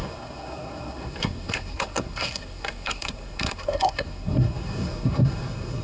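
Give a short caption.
Cabin controls of a Mercedes-Maybach S-Class being worked by hand: a run of sharp clicks and taps from switches and vent slats.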